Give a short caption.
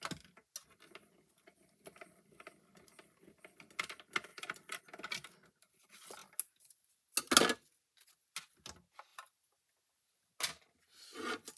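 Hand-cranked manual die-cutting machine rolling a stack of clear cutting plates through its rollers.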